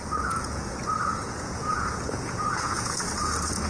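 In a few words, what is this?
bird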